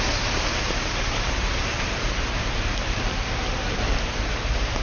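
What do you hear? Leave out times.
Rain and rush-hour traffic on a wet city street.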